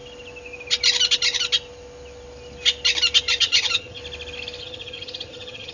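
A bird calling in two loud bursts of rapid repeated notes, each about a second long, followed by a softer, quicker trill.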